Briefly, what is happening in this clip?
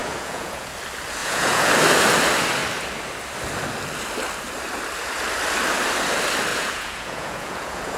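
Small waves breaking and washing up a pebble beach.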